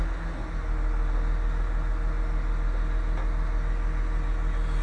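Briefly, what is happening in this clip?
An engine running steadily: a continuous low drone of unchanging pitch, with a few brief dips in level.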